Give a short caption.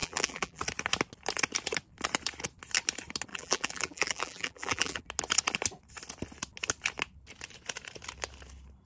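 Thin clear plastic zip-lock bags crinkling and crackling as fingers handle them and pull their zip seals open, in dense runs of close, sharp crackles broken by a few short pauses.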